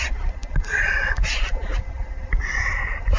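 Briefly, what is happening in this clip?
Stylus tapping and scratching on a touchscreen as lines are drawn: irregular sharp taps mixed with short scraping pen strokes, picked up by the microphone as an annoying tapping.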